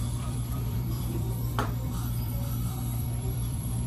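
Steady low hum with two faint clicks about two seconds apart, as orthodontic pliers work on the wires and brackets of braces.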